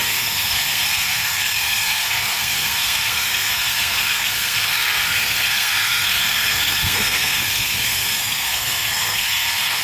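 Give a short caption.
Electric dog clippers running steadily as they cut through an Airedale terrier's coat.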